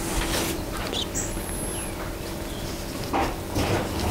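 Injured baby vervet monkey giving a faint, very high squeak about one and a half seconds in, amid quiet rustling of a towel and gloved hands, with a louder short rustle near the end.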